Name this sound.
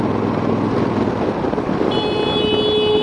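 motorcycle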